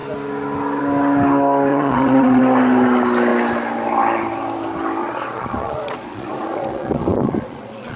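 Propeller engine of an aerobatic airplane passing through a manoeuvre, its pitch sliding down as it goes by. It is loudest about two seconds in, then fades.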